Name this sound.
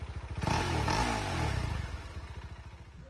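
motorcycle exhaust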